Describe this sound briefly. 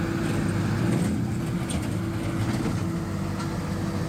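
A New Holland L665 Turbo skid steer's turbo diesel engine running steadily under load.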